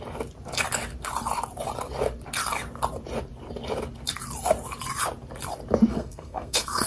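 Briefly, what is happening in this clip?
Chewing a mouthful of powdery, slushy ice: a run of irregular soft crunches with a few brief pauses.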